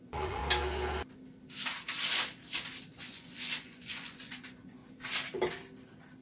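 A stand mixer hums for about a second, then parchment paper rustles and crinkles in irregular bursts as marzipan is handled and rolled on it.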